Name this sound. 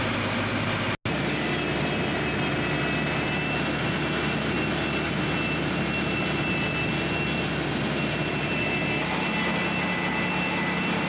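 wheel loader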